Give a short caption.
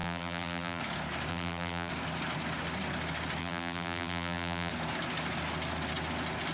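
Kubota DC70 combine harvester's diesel engine and threshing gear running steadily under load while it cuts rice, a constant low hum.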